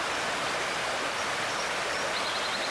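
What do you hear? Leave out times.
Shallow river running over a pebble and gravel bed, a steady, unbroken rush of water.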